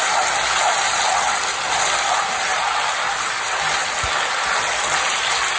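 Spaghetti sizzling in a pan of olive oil and starchy pasta water, a steady hiss as it is tossed with tongs while it finishes cooking in the pan.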